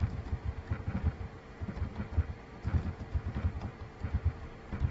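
Typing on a computer keyboard: a quick, irregular run of keystrokes, several a second, with dull low knocks, over a faint steady hum.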